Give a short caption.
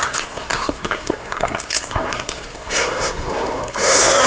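Close-miked chewing and wet mouth sounds of someone eating a soft, sticky rice dish by the spoonful: dense smacks and clicks, with several louder breathy bursts spread through.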